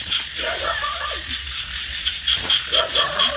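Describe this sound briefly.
Frogs croaking in a chorus of short, repeated calls over a high, pulsing chirp.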